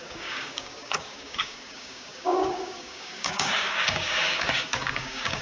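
Computer keyboard being typed slowly: scattered single key clicks, a few to a second, with gaps between them. A short hum-like pitched sound comes in about two seconds in.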